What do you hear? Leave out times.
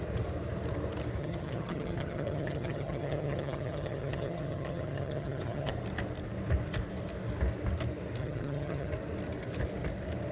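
Garden-railway log train running along its track, heard from on board: a steady low rumble from the wheels and drive, with frequent irregular clicks.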